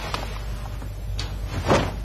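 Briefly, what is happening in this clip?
Sharp snaps of a karate gi and bare feet striking the mat during the Sochin kata: several short strikes at irregular intervals.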